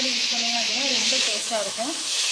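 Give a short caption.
Chopped onions, tomatoes, green chillies and dry fish sizzling in oil in a metal pot, stirred with a slotted spatula: a steady frying hiss.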